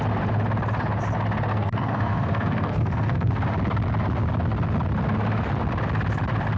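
Large helicopter in flight overhead, giving a loud, steady drone of rotor and engine with a constant low hum underneath.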